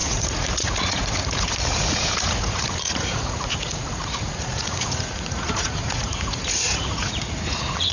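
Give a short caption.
Scattered clicks, rustles and soft wet slaps as a nylon cast net is pulled apart by hand on muddy ground and live small catfish are picked out of it.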